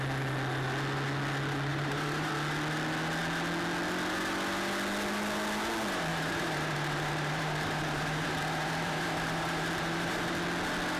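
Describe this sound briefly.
Onboard sound of a Formula LGB F4 single-seater race car's engine at racing speed.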